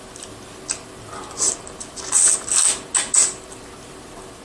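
Close-miked wet eating sounds of saucy seafood being handled and eaten with bare hands: a handful of short smacks and squishes, most of them between one and three and a half seconds in and one near the end.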